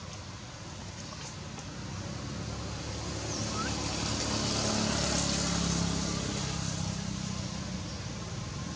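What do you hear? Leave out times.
Engines of passing road vehicles.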